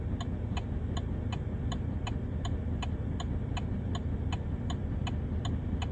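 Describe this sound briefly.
Inside a vehicle cab.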